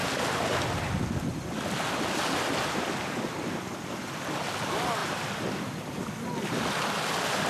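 Small waves lapping and splashing at the shoreline, with wind blowing on the microphone; the noise swells and eases every couple of seconds.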